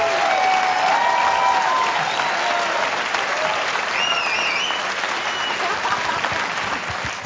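Theatre audience applauding, a standing ovation, dying down near the end.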